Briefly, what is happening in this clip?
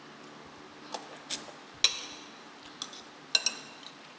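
Metal cutlery clinking and scraping against a ceramic plate while scooping fried noodles.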